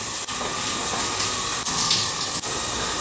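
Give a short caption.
Shower running, its spray falling on a person and the tiled stall in a steady hiss, with a few short breaks in the sound.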